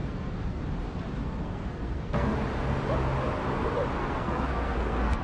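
City street traffic noise: a steady low rumble of vehicles. The background changes abruptly about two seconds in.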